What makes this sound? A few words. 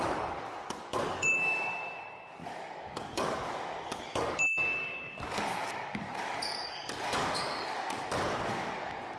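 squash ball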